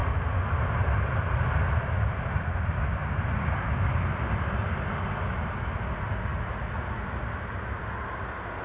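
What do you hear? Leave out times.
Jet engines of a Boeing 747-400 freighter on its landing roll.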